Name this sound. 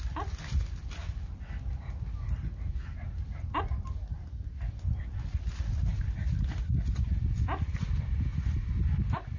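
dog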